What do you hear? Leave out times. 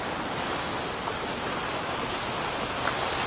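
Small ocean waves breaking and washing up a sandy beach.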